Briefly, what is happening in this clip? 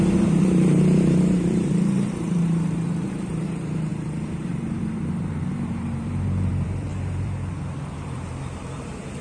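Road traffic.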